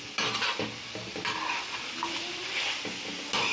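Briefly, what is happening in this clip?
Mutton chops in masala sizzling in oil on a large tawa, stirred with a metal spoon.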